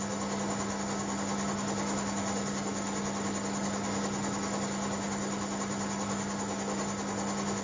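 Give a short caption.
Bench mill-drill running.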